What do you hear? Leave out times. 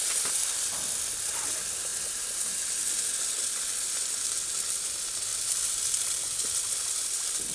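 Food sizzling and frying on the hotplate of a portable gas BBQ, with a steady hiss broken by scattered pops and crackles.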